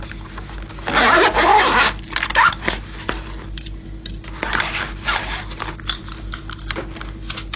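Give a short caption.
Glossy slime being worked and mixed by hand: scattered crackling clicks and small pops.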